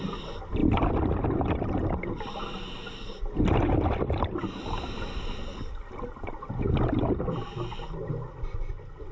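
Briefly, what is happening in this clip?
Scuba diver breathing through a regulator underwater.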